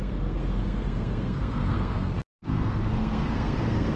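Steady city street traffic noise. About two and a half seconds in it cuts out for an instant, then comes back as steady road and traffic noise heard from a moving bicycle.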